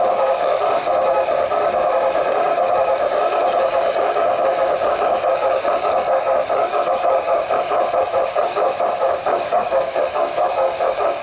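An HO scale model steam locomotive running along the track, its motor and gears making a steady whir with a fast rattle, heard right up close from the camera riding on the train.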